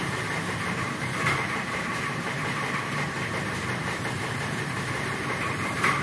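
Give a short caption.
A machine running steadily with a hiss.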